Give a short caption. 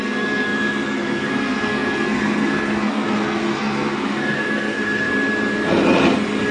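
Xiaomi S10+ robot vacuum running steadily: an even fan and motor hum with a thin high whine.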